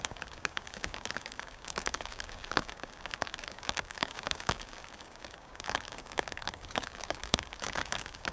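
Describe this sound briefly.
Rain falling, with drops striking close to the microphone as many irregular sharp ticks over a steady hiss.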